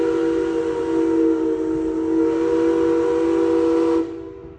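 River steamboat's steam whistle blowing one long chord of several steady tones over a hiss of steam, signalling departure. It stops about four seconds in and dies away within a second.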